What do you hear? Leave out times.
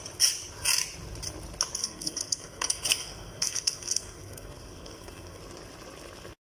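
Metal tongs clicking and clacking against a pot and cooked crab shells as crabs are turned in coconut milk sauce.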